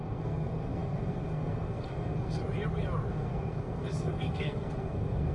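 Steady road and engine rumble inside a car's cabin at highway speed.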